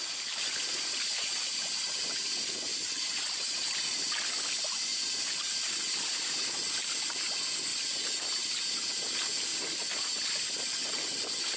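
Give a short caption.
Water trickling and lapping, an even hiss with faint scattered ticks, steady throughout, with a faint steady high tone underneath.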